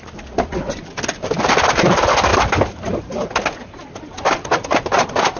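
A steel trowel scraping and working wet cement mortar on concrete, in a run of short gritty scrapes, with a louder rush of mortar being scooped and shifted about one and a half seconds in.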